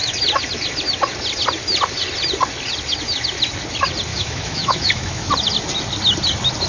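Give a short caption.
Four-week-old Sebright bantam chicks peeping continuously in many short, high, falling notes, with a hen clucking now and then.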